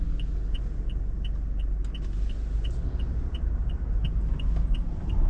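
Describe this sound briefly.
Toyota Kijang Innova Reborn's 2GD-FTV 2.4-litre four-cylinder turbo-diesel engine and road noise, a steady low rumble.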